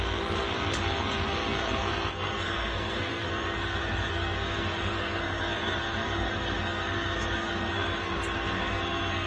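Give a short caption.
Gas combi boiler (Glow-worm Easicom3 28c) firing at maximum rate.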